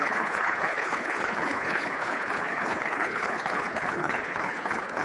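A large crowd applauding steadily: many people clapping in a reverberant hall.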